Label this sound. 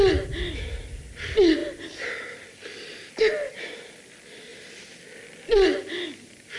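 woman gasping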